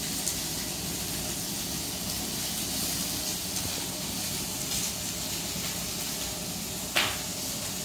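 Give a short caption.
Food sizzling in a pan on the stove, a steady hiss.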